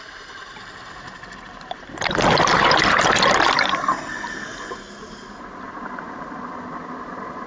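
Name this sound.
scuba regulator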